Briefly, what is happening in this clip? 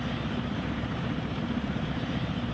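Helicopter rotor noise: a loud, steady, rapid chopping.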